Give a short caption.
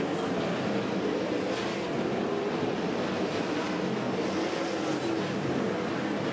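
A field of World of Outlaws winged sprint cars running laps on a dirt oval, their 410 methanol V8s blending into one loud, steady engine din heard from the grandstand.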